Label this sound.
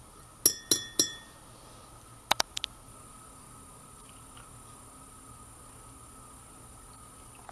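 spoon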